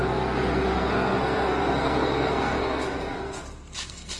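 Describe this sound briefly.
Tractor diesel engine, a Case IH 1455, running steadily at working speed, heard from inside the cab.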